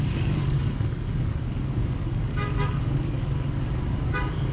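Steady rumble of city street traffic, with a quick double toot from a vehicle horn about two and a half seconds in and one more short toot near the end.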